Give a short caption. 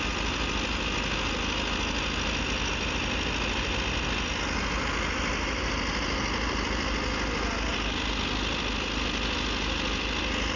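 Massey Ferguson 385 tractor's diesel engine running steadily under load while it powers a wheat thresher.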